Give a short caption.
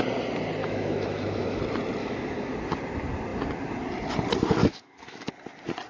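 An SUV driving away on a wet road.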